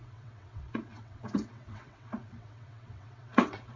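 Metal spoon knocking against a plastic tub while stirring thick slime: about five separate clacks, the loudest near the end. A low steady hum runs underneath.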